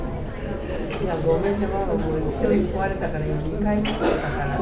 chome shinjuku, tokyo - coffe bar, ladies, chat